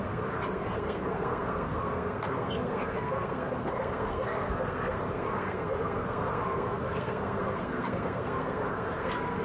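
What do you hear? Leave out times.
A large flock of demoiselle cranes calling all at once: a steady din of many overlapping honking calls, with brief higher chirps scattered on top.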